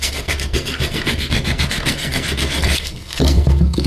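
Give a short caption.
Hand sanding: sandpaper rubbing back and forth over carved Ficus benjamina wood in quick short strokes.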